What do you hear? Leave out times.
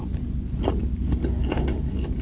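A person chewing and biting food close to the microphone, with many small sharp mouth clicks over a steady low hum.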